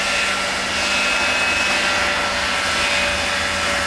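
Snowmobile engine running steadily as the machine drives across the lake ice: a distant even drone with a faint whine, dipping slightly in pitch near the end.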